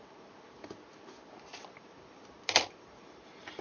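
Cast resin model-kit parts being handled by hand: a few faint light clicks, then one louder, sharp handling click a little under three seconds in, over low room noise.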